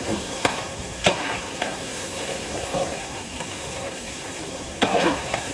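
Commercial kitchen noise: a steady hiss with sharp clatters, twice a little after half a second in and once more about four and a half seconds in.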